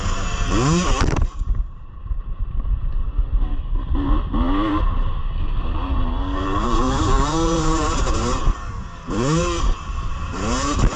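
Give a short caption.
Husqvarna TC250 two-stroke single-cylinder motocross engine under hard riding, the revs climbing and falling again and again as the rider opens and closes the throttle; several times it drops off sharply before pulling again. Clattering knocks from the bike over the rough dirt run alongside.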